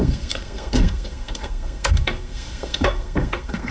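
Irregular small clicks and taps of hands and a small tool working at a lawnmower carburettor, loosening its bottom bolt to let fuel down and check that the carburettor is getting a fuel feed. One louder knock about one and a half seconds in.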